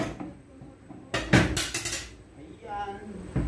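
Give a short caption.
Hammer blows and metal tool clinks on a transfer case housing as it is knocked loose and split apart.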